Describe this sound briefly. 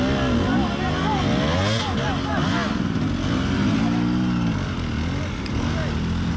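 Several enduro motorcycles revving hard and in bursts as they climb a steep slope, their engine pitch rising and falling again and again. Voices shout over the engines.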